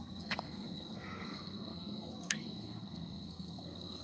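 A steady high-pitched insect trill, like crickets, with two sharp clicks, the louder one about halfway through.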